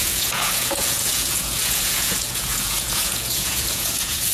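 Paper sandwich wrapper crinkling and rustling as it is handled, with a sharp click about half a second in.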